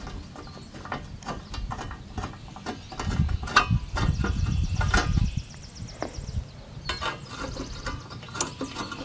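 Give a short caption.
An aerosol can spraying onto a lawn tractor's starter motor, with irregular metallic clicks and rattles of hand work.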